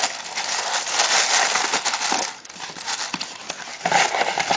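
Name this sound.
paper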